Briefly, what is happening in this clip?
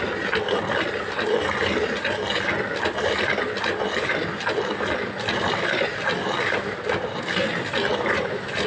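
Milk squirting in rapid, rhythmic spurts from a cow's teats, stripped by hand, into the milk and froth in a plastic bucket.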